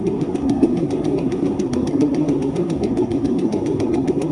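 Stuart Turner P5M two-stroke single-cylinder inboard boat engine being spun over to start, turning with a fast, even beat. It is a first start attempt with the carburettor flooded by tickling and the idle cam opened a little.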